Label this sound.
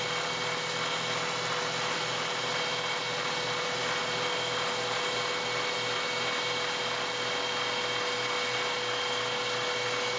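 milling machine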